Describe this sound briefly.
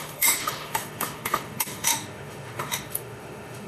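Light clinks and taps of a wire whisk against a glass mixing bowl, and small ceramic bowls knocking as they are handled and set down on a granite counter.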